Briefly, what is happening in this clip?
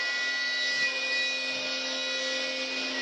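CNC router spindle running steadily with a whine, its bit cutting into wood as it carves a relief.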